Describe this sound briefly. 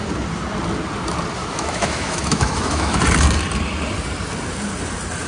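Model train running on layout track, a steady low rumble with room noise.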